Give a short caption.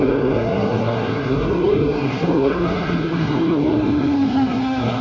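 Suzuki GSX-R 750 inline-four engine at full pace on a track lap.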